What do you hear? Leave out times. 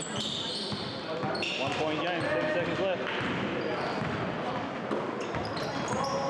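Basketball bouncing on a wooden gym floor amid indistinct players' and onlookers' voices echoing in a large hall.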